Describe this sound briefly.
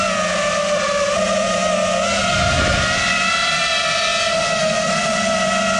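FPV racing quadcopter's brushless motors whining steadily, recorded from the drone itself.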